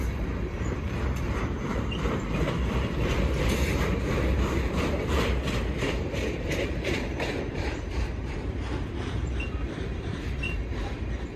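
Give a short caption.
Freight train of flatcars rolling past with a steady rumble.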